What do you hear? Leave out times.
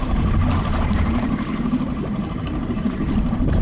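Choppy water slapping against a plastic kayak hull, with wind buffeting the microphone.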